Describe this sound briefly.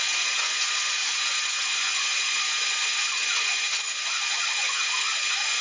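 Small benchtop metal lathe running steadily, spinning a brass workpiece in a four-jaw chuck while a drill bit in the tailstock chuck bores into it: an even motor-and-gear whine with a few steady high tones over the hiss of cutting.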